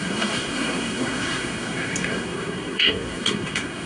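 Marker pen writing on a whiteboard. About three seconds in comes one sharp click, followed by a few lighter clicks, as the marker is capped.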